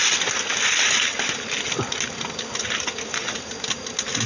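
Wild bees buzzing at a ground nest that is being smoked for honey. A burst of hissing noise comes shortly after the start, and there are scattered short clicks and snaps throughout.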